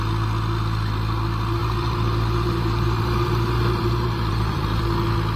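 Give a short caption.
Kubota M6040SU tractor's four-cylinder diesel engine running steadily under load while pulling a disc harrow through mud.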